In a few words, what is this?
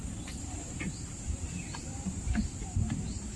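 footsteps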